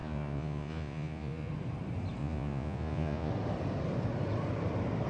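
Steady low rumble of outdoor amusement-park background noise, growing slightly louder near the end.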